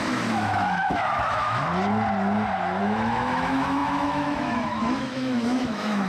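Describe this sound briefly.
Rally and hillclimb competition cars driven hard through tight bends one after another, engines revving high and dropping sharply with each gear change and lift, with some tire squeal.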